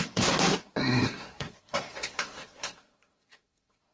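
Wiring being pulled out of an old tube television: a couple of loud scraping rustles, then a few sharp clicks.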